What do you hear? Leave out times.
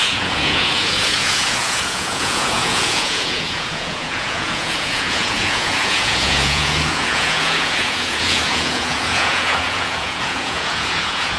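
Cars driving past on a rain-soaked street, their tyres hissing through the wet pavement and standing water; the hiss swells and fades as each car goes by.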